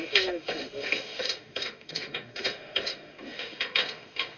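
Pigs grunting and squealing briefly in the first second, with irregular light clicks and rattles throughout.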